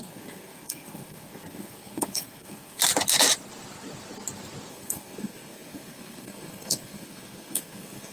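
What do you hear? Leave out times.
Small sharp clicks and taps of a diamond-painting pen's multi-placer tip picking up round resin drills and pressing them onto the adhesive canvas.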